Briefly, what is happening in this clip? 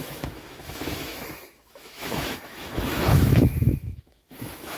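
Scattered clicks, knocks and rustles of handling inside a tractor cab.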